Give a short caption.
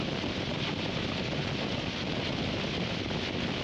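2003 Harley-Davidson V-Rod motorcycle riding at a steady speed: wind rushing over the microphone covers the engine and road noise. The sound stays steady with no sudden changes.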